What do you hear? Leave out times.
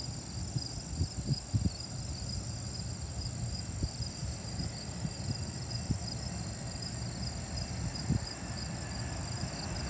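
Insects chirping in a steady, evenly pulsing rhythm over a low outdoor rumble of wind.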